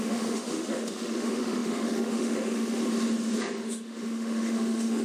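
A loud, steady low hum with a rough noisy wash over it, and a brief dip in level about four seconds in.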